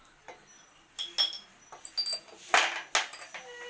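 Kitchen utensils clinking and knocking in a few scattered light taps, the last of them, near the end, ringing on briefly like a struck metal vessel.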